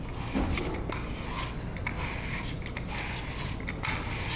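Soft rustling and rubbing noises with scattered small clicks, and one sharp click about four seconds in.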